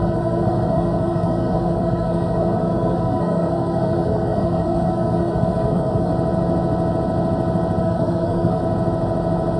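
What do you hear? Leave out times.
Steady helicopter drone of engine and rotor, a hum made of several held tones that does not change in level.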